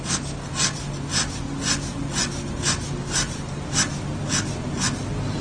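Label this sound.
pen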